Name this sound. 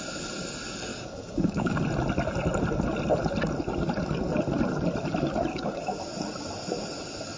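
water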